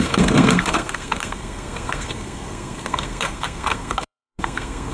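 Light plastic clicks and taps of a Dickie Toys City Liner toy tram being handled and turned over, several in quick succession in the first second or so, then sparser.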